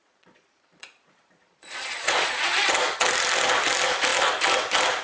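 DeWalt 20V cordless drill driving a screw into a door hinge, its motor running for about three and a half seconds before winding down near the end, after a couple of seconds of light clicks as the bit is set on the screw. The screw is biting into a stripped hole that has been filled with epoxy-coated toothpicks and dowels.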